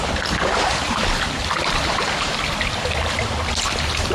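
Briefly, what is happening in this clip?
Fast, shallow creek water running over rocks, with scattered short splashes and knocks as a hooked brown trout is played and brought to a landing net.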